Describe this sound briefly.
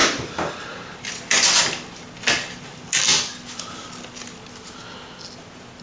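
Hand tools being put down and picked up on a workbench: a few short clicks, knocks and scrapes.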